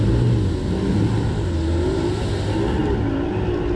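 Bass boat outboard motor running hard, its propeller churning mud and water in a few inches of water while the boat is stuck on a shallow flat. The engine note wavers up and down.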